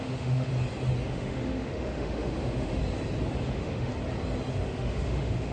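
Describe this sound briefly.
Empty autorack freight cars rolling past at close range, their wheels on the rail making a steady, continuous low rumble.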